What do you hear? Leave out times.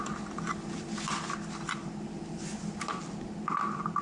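Hand Phillips screwdriver backing small screws out of the metal bulb-retainer interface plate on an HID projector: a faint run of irregular small metallic clicks and ticks, a few sharper than the rest, over a low steady hum.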